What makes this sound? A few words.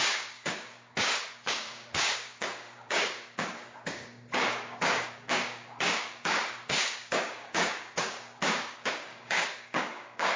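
whip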